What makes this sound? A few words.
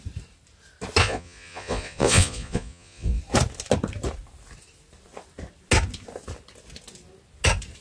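pickaxe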